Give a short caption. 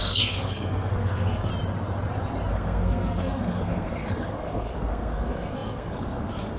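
Birds calling.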